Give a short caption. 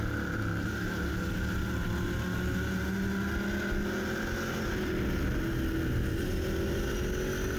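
Motorcycle engine heard from onboard while lapping a circuit, its revs rising and falling again and again through gear changes and corners, over a steady rush of wind on the microphone.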